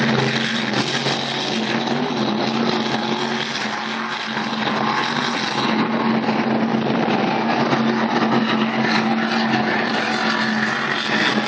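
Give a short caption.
Offshore racing powerboats' engines running at racing speed: a steady droning hum that holds nearly one pitch, with small wavers.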